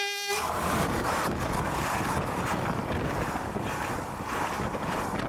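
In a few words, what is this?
train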